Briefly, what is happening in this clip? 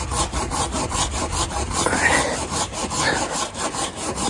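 Folding hand saw cutting through a fallen log in steady, rapid back-and-forth strokes.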